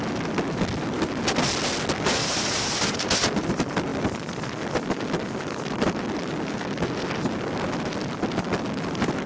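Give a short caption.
Wind buffeting a phone microphone while skiing downhill, mixed with the hiss and scrape of skis on packed snow.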